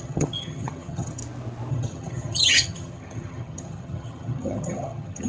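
Caged budgerigars squabbling over food: a short chirp about half a second in, then one loud harsh squawk about two and a half seconds in, with faint clicks throughout.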